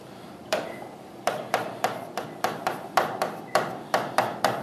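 Stylus tapping and clicking against the glass of an interactive display board while handwriting figures: a run of sharp, irregular taps, about three or four a second, starting just under a second in.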